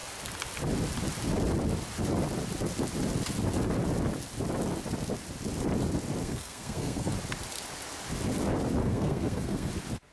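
Thunderstorm downpour pouring down hard, with deep rumbling that swells and fades several times and scattered sharp ticks of drops or pellets striking close by.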